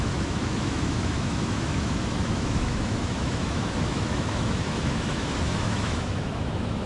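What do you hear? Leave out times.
Steady rush of river water.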